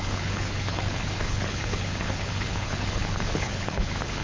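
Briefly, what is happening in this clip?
Old film soundtrack noise: a steady hiss and low hum with scattered crackles and pops.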